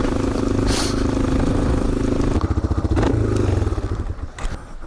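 Yamaha Serow 225's air-cooled single-cylinder four-stroke engine running as the bike rides a rough dirt track, with a few clatters from the bike over the ground. About three seconds in the engine note eases off and fades as the bike slows.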